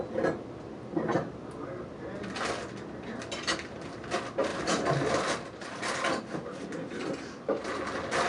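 Kitchenware being handled: irregular clinks and knocks of dishes, pots and utensils, several a second at times.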